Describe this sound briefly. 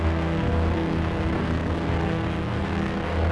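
Rotec Rally 2B ultralight's engine and propeller running loud and steady at constant power in flight, with air rushing past the microphone.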